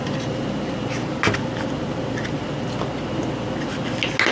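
A few light clicks and taps over a steady background hum. One comes about one and a half seconds in, and the loudest, a quick cluster, comes near the end.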